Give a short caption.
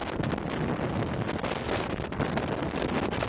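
Wind buffeting the microphone at speed, mixed with the steady rolling of longboard wheels on asphalt during a fast downhill run.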